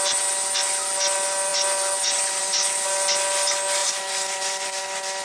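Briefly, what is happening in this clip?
Carpet-cleaning extraction wand working carpet under hot-water-extraction vacuum.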